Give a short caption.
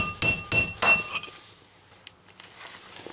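Hammer striking a screwdriver set against the old outer bearing race inside a Dodge Ram front wheel hub-and-rotor to drive the race out.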